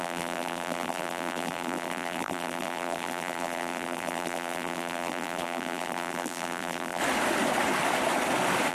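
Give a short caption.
River water flowing steadily, an even, unbroken sound of running water.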